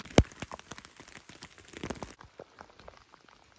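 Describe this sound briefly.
Thin plastic rain poncho crinkling and rustling in quick, dense crackles.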